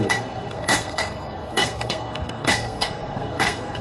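Hand hammer striking a red-hot railroad spike on a steel anvil, flattening it: about nine sharp blows at roughly two a second, often in close pairs, each with a brief metallic ring from the anvil.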